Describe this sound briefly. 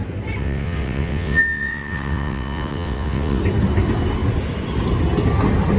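Busy city street ambience: road traffic running past, with people's voices nearby.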